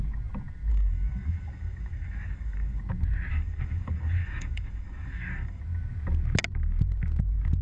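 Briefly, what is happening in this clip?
Steady low rumble of a small outboard-powered fishing boat with wind on the microphone, broken by scattered sharp clicks and knocks, a few of them louder.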